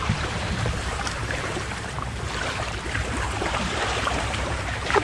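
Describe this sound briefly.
Wind buffeting the microphone as a steady low rumble, with faint water lapping at the shore.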